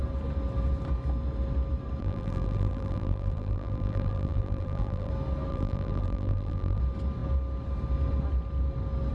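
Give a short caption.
Airliner cabin noise while taxiing: a steady low rumble from the jet engines at taxi power, with a constant hum held on two steady pitches.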